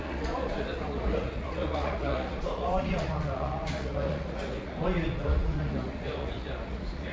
富岡里, Yangmei City - In the restaurant
In the restaurant